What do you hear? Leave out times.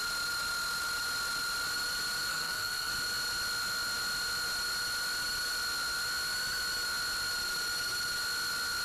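Brushless motors and propellers of a GEPRC CineLog35 3.5-inch FPV drone at steady throttle, heard from its onboard camera: a loud, high-pitched whine that holds a near-constant pitch.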